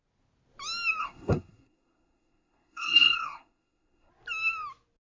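Kitten meowing three times, short high-pitched mews that rise and then fall, with a dull thump just after the first mew.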